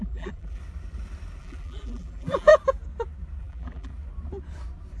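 A short burst of laughter, three quick giggles about two and a half seconds in, over a steady low rumble.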